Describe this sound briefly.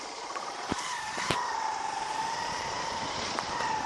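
Ride noise of a moving road vehicle.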